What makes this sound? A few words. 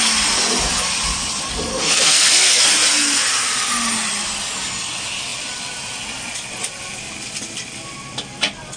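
power tool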